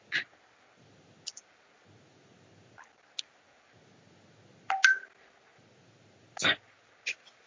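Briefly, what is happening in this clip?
Scattered short clicks and knocks, about a dozen in all, heard through a video call's audio over faint background noise.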